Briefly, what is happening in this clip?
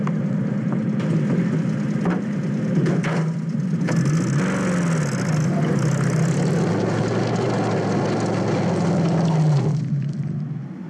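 Vehicle engine running hard under dense road noise, its pitch wavering.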